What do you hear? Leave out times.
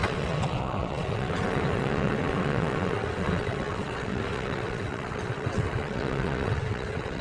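Passenger coaches of a locomotive-hauled train rolling away along the track as the train departs, a steady rumble of wheels on rails.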